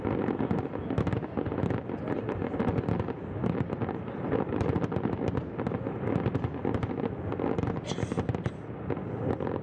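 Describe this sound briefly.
Fireworks display: aerial shells bursting one after another in a dense, continuous barrage of bangs and crackling.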